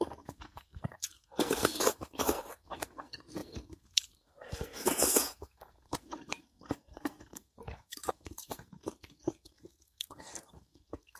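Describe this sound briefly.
A person chewing crunchy food close to the microphone: a dense run of crisp crunches and chewing clicks.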